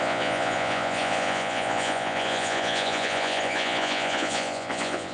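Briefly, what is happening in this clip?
John Deere 9520RX track tractor pulling a 36-row John Deere DB90 corn planter.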